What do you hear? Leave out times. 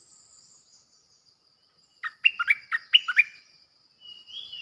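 Stripe-throated bulbul singing.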